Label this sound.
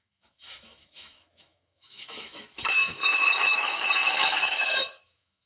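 alarm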